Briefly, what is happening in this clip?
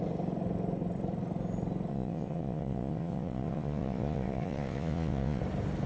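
Motorcycle engine running steadily while the bike is ridden along.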